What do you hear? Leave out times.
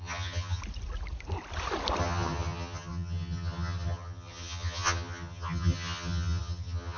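Small rowing boat being worked while a floating gill net is hauled in: water splashing and sloshing.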